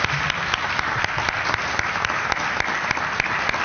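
Audience applauding steadily, with many separate sharp claps standing out.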